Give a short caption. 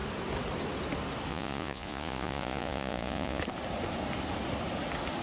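Steady rushing wind noise buffeting the microphone, with a few sharp clicks of footsteps on stone.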